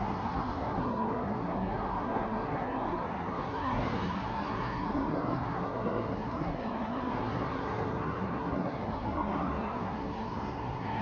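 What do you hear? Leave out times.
Steady rush of highway traffic, cars and vans passing close by in the next lane, heard from a bicycle on the road shoulder with wind noise on the microphone.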